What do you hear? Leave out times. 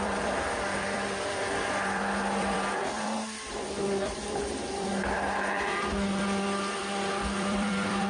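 Hand-held immersion blender running steadily as it purees pumpkin soup.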